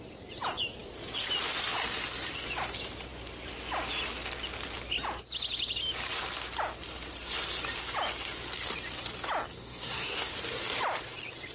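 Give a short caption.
Swamp wildlife ambience: a steady high-pitched insect drone.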